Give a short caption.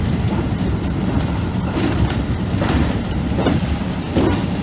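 JR Central KiHa 75 diesel railcar running along the line, heard from the front of the train: a steady running rumble with the wheels clicking over rail joints and points at irregular intervals.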